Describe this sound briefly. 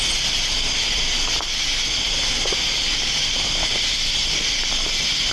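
Crickets and other night insects chirping in a steady high-pitched chorus.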